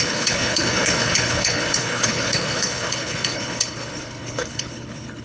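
Lathe running with a regular banging of about three knocks a second over a steady motor hum. The metal studs of its link drive belt are striking the belt cover, which happens when the cover isn't on right. The knocks stop a little past the middle and the sound fades out near the end.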